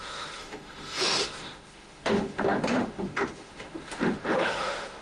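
A brief hiss, then a string of about six sharp clicks and knocks as the handheld shower's metal hose and the wire shower caddy are handled.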